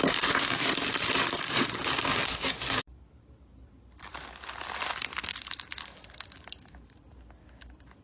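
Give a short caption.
Green crunchy slime packed with small foam beads being squeezed and kneaded by hand.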